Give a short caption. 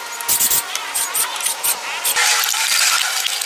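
Irregular clicking and scraping of hand tools and metal car parts being worked by hand, as the turbo air pipe and precat are fitted.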